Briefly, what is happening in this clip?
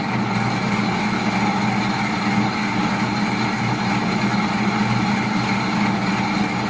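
Small test rig with an electric motor driving a gear, running steadily: an even mechanical hum with several constant tones, unchanging throughout.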